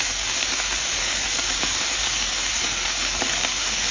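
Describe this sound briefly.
Thick-cut bacon wrapped around stuffed jalapeños and pepperoncini sizzling on a hot Blackstone flat-top griddle.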